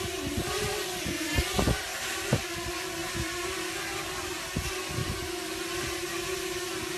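Scorpion Sky Strider 280 quadcopter hovering, its brushless motors and three-bladed props giving a steady whine that wavers slightly in pitch as it holds position. A few brief low thumps come about one and a half to two and a half seconds in.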